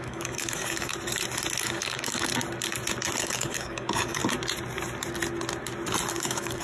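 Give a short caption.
Shiny plastic-foil blind-bag pouch crinkling and crackling irregularly as it is handled.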